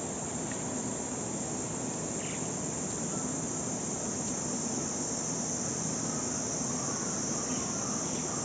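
Cicadas shrilling in a steady, unbroken high-pitched drone, with a low steady hum from an air-conditioner's outdoor unit underneath.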